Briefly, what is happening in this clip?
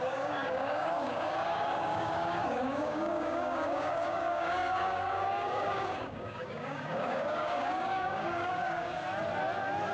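Several speedway sidecar outfits racing, their motorcycle engines revving hard up and down as they power around the track.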